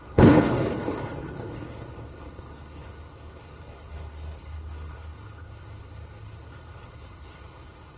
Av 2 Sur, San Baltazar Campeche, Puebla, Pue., Mexique - Puebla - Mexique
Puebla - Mexique
Ambiance matinale sur le toit de l'Alliance Française - Un joue comme un autre à Puebla